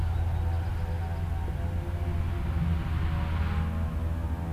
Scarborough, UK - motorcycle road racing 2017 ... lightweights ...
Ultra lightweight practice ... 125 ... 250 ... 400 ... two strokes / four strokes ... Bob Smith Spring Cup ... Olivers Mount ... Scarborough ... open lavalier mics clipped to sandwich box ...
22 April 2017, 10:49